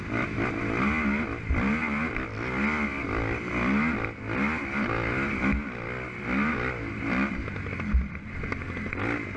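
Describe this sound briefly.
Honda TRX450R quad's single-cylinder four-stroke engine revving hard, its pitch climbing and falling again and again as the rider throttles on and off around the track. A few sharp knocks are heard along the way.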